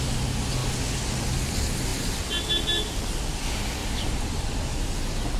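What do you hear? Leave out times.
City road traffic with tyres hissing on wet pavement.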